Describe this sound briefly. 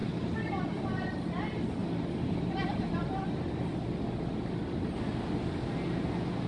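Large-hall ambience.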